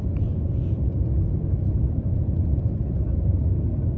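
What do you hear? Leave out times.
Steady low roar of jet airliner cabin noise, engines and airflow heard from inside the cabin at a window seat, as the plane descends on approach.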